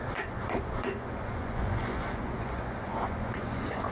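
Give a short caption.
Small carving axe chopping a cherry plum spoon blank held on a chopping block.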